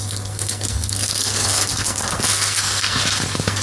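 Protective paper sheet being peeled off a laptop screen and handled, a faint dry crackling and rustling.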